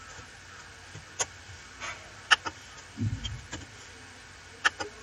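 A few scattered, faint clicks of a computer keyboard and mouse as windows are switched and code is typed, with a short low rumble a little past halfway.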